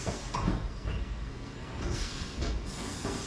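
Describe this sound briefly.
Haas VF2 SS CNC vertical mill running its program with a face mill.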